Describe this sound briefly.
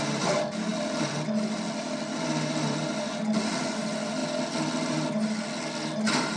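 Wood lathe running with a steady motor hum while a hand-held turning gouge cuts the spinning wood blank, a continuous scraping, shaving sound of wood being peeled away.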